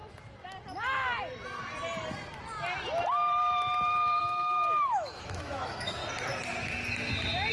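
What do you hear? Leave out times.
Sounds of a basketball game in a gym: a ball being dribbled on the hardwood, with sneakers squeaking on the floor in short chirps throughout, mixed with spectators' voices.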